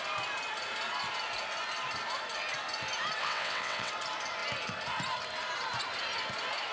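Live basketball game sound in an arena: a ball dribbled on the hardwood in irregular thuds, sneakers squeaking on the court, and a steady crowd murmur.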